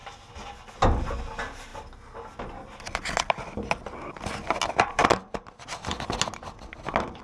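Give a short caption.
Hands and a handheld camera knocking and scraping against the sheet-metal parts inside a dryer cabinet: an irregular string of sharp clicks and knocks.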